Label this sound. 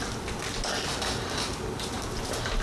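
room tone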